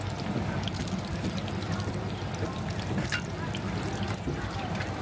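Meat pies frying in a large pan of hot oil: a steady sizzling hiss with a low hum underneath.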